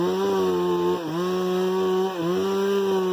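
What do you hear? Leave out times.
Two-stroke chainsaw running hard at high revs while working wood, its engine pitch dipping and climbing back several times as the throttle is eased off and opened again.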